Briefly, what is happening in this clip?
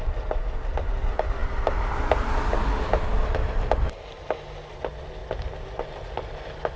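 One-wheel electric board rolling along a concrete sidewalk.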